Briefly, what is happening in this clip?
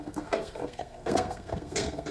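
Hard plastic and metal parts clattering and clicking as they are handled and pressed into place on a motorcycle frame, in short bursts with quiet gaps.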